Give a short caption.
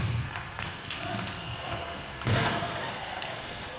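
A table tennis rally in a reverberant gym hall: the celluloid ball clicks off paddles and the table, and rubber-soled shoes squeak briefly on the wooden floor.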